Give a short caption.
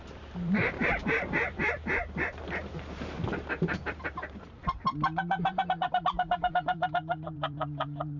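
Geese calling in several runs of rapid, repeated yelping notes.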